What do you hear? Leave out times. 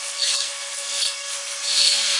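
Small paintbrush brushing acrylic paint onto canvas: several short, hissy swishes.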